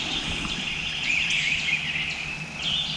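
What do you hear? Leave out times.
Songbirds singing and calling in the trees.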